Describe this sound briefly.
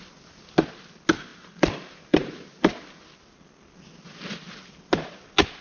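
Wood being chopped.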